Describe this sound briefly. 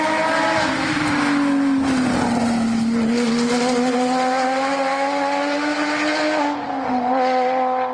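Rally car engines running at high revs, the note rising and falling.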